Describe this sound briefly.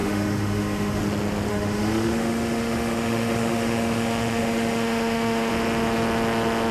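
Techone Air Titan RC plane's electric motor and propeller, heard from the onboard camera.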